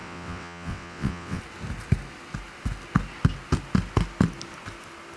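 A hand patting a blotting cloth down onto wet painted fabric to soak up excess colour: about fifteen soft, low thumps, closer together in the middle, stopping about four and a half seconds in.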